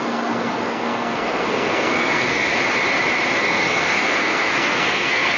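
A Tokaido Shinkansen Nozomi passing through the station at speed without stopping: a loud, steady rushing noise that grows louder about two seconds in, when a high, steady whine joins it.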